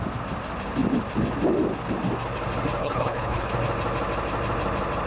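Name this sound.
diesel engine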